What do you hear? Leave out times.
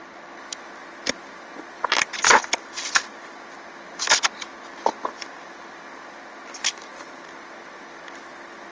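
Pages of a printed book being turned and handled.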